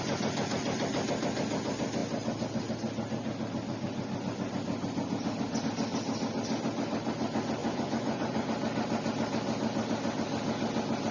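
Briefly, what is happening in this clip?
Paper honeycomb core laminating machine running at speed, its blade shaft cutting in a rapid, even chatter of clacks over the hum of the drive.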